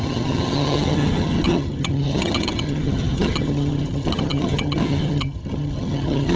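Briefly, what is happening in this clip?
Yamaha YZ450F four-stroke single-cylinder dirt bike engine being ridden hard, its pitch sweeping up and down again and again with the throttle and gear changes. Sharp knocks and rattles from the bike over rough ground run through it.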